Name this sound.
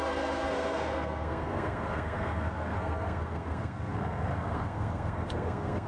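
train horn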